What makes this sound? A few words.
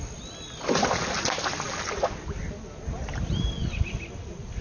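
outdoor ambience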